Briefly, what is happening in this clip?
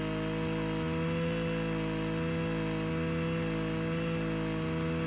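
Echo (Kioritz) 31cc two-stroke brush cutter engine running at high revs.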